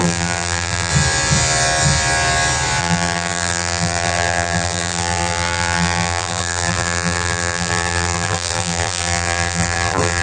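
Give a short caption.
Electric pet clippers with a guard comb attached, running with a steady buzz as they are worked through a dog's fine coat.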